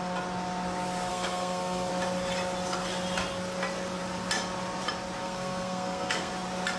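A metal spatula clicking and scraping on a large flat iron griddle as chopped meat and peppers are stir-fried. The sharp clicks are scattered, coming more often in the second half, over a steady hum.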